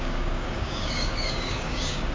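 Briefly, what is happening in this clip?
Aviary birds chirping.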